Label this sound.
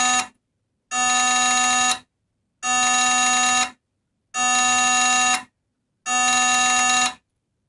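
hard disk drive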